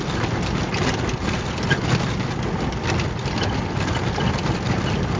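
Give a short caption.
Car driving on a loose gravel road, heard from inside the cabin: a steady rumble of tyres on gravel and engine, with occasional sharp clicks.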